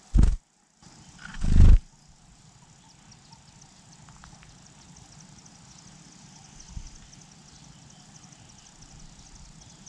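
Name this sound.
insects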